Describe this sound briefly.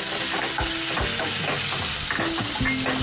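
Freshly added chopped onions sizzling in hot oil in a nonstick pan, with a wooden spatula tapping and scraping as they are stirred.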